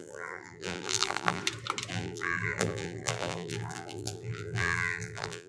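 House crows cawing, with two louder harsh caws about two and four and a half seconds in, among many sharp clicks and taps of beaks pecking at food in a plastic bowl.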